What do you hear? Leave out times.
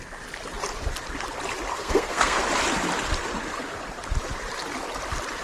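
Sea waves washing over shoreline rocks, swelling and ebbing in surges.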